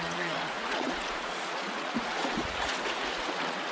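Steady rush of the shallow Kenai River current flowing past, with a few brief splashes or knocks about a second in and again around two and a half seconds in.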